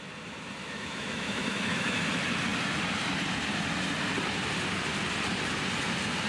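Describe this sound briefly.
Freight trains passing close by: the steady rumble and clatter of wagon wheels on the rails from a long train of covered hopper wagons.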